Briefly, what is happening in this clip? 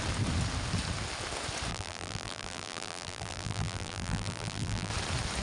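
Rain falling on the open sea and a small bamboo outrigger boat, a steady hiss.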